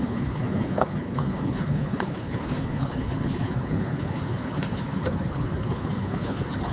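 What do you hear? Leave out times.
Steady background noise with a low hum, broken by scattered short slaps and knocks as a ball is passed and caught and feet move on a hard court.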